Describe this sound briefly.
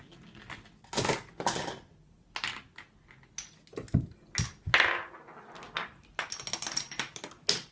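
A homemade chain-reaction machine running: balls rolling and dropping onto wooden and plastic track, wooden blocks and dominoes toppling, heard as a long series of separate clicks, knocks and clatters.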